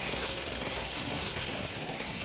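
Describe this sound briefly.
Homemade three-cylinder compressed-air engine running under load as it drives a converted riding mower. A loud hiss of escaping air sits over a pulsing engine note that rises and falls in pitch with speed.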